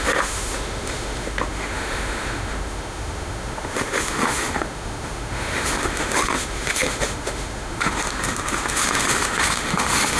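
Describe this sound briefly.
A cardboard box being opened and unpacked by hand: crinkling and rustling of cardboard and packaging, with knocks and clicks as small plastic bottles are lifted out and set down.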